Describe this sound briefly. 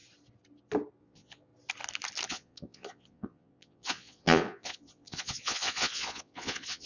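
Foil wrapper of an Upper Deck Artifacts hockey card pack being crinkled and torn open, in several bursts of tearing, with the cards clicking and sliding as they are handled.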